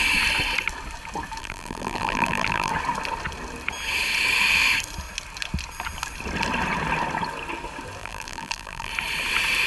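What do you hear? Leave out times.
Scuba diver breathing through a regulator underwater: a hissing inhale.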